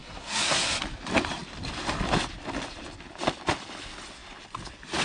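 Wind rumbling on the microphone, with scattered knocks and clicks of gear being handled.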